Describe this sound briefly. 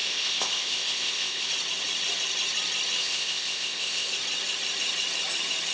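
Metal lathe turning a PTFE (Teflon) tube while the cutting tool shaves it into fine chips: a steady, high hissing machine noise.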